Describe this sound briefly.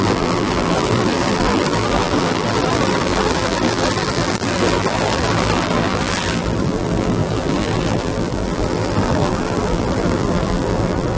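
Ocean surf breaking and washing up the beach, with wind buffeting the microphone.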